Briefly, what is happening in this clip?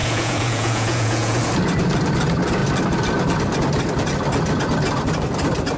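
Steam traction engine on the move.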